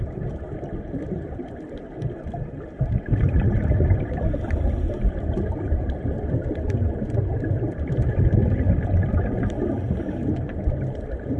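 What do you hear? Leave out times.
Underwater sound of a scuba diver breathing.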